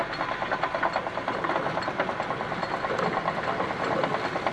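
Metal lathe running, with a countersink bit fed from the tailstock cutting a taper into the end of a spinning round metal bar: a steady, fast, even rattling buzz of the machine and the cut.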